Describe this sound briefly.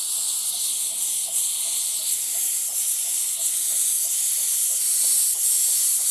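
A 15-inch-gauge miniature steam locomotive hissing steam, with its cylinder drain cocks blowing as it moves off.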